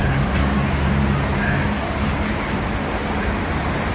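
Steady road traffic noise with a low engine hum, unbroken and even throughout.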